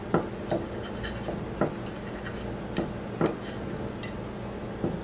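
Light, scattered crunches and crackles of crispy fried hash browns as fingers break off pieces and they are eaten, about seven small crunches spread over several seconds.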